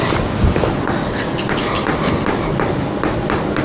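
Hand-writing on a lecture board: a run of about eight short, sharp taps and strokes, beginning about a second in and coming a few per second.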